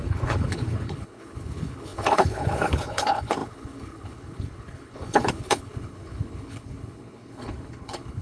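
Metal hand tools clinking and knocking against engine parts and a wooden workbench: scattered sharp clinks, the loudest about two and five seconds in, over a low background rumble.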